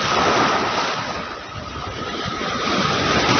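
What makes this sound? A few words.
waves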